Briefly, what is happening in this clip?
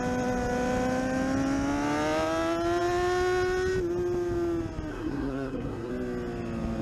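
Kawasaki ZX-10R's inline-four engine at racing pace, its pitch rising and falling with throttle and gear changes.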